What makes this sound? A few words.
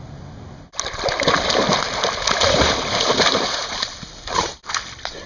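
waves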